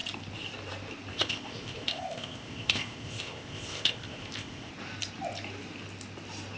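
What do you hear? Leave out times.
Close-up eating sounds: fingers squishing wet rice and curry on steel plates, with wet chewing and lip-smacking clicks scattered through, over a steady low hum.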